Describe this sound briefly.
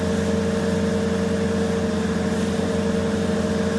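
Twin 454 big-block V8 inboard engines of a 33,000-pound Viking yacht running steadily at about 20 knots, a constant drone under load, with the wash of the churning wake behind the boat.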